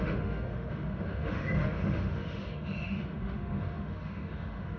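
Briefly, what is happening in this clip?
A train running on the rails.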